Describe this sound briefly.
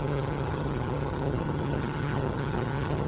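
Motorcycle engine running while riding, with a steady rush of wind and road noise.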